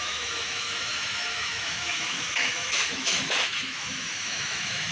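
Small toy quadcopter's propellers buzzing with a steady high whine and hiss, with four sharp knocks within about a second, a little past halfway.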